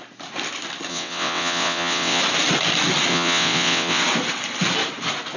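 Shopping bag rustling and scraping, with scattered knocks, as a cat stuck in the bag goes down carpeted stairs; loudest midway, fading near the end.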